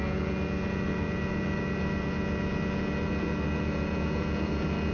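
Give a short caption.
RANS S-14 light aircraft's engine and propeller at low power with a rough rolling rumble.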